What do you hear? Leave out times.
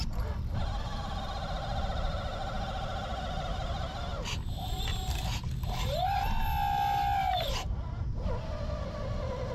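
Small electric motors of radio-controlled construction models whining.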